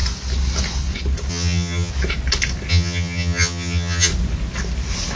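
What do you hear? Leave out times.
A person biting into a sandwich roll and chewing it. The chewing is faint, a scatter of soft mouth clicks over a low steady hum.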